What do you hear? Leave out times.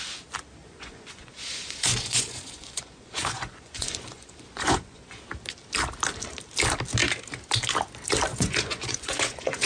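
Hands squeezing a clear crunchy slime full of jelly cubes, crackling in repeated swells over a steady low hum.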